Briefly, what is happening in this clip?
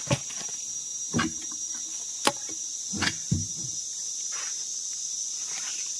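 Steady high-pitched chorus of insects such as crickets.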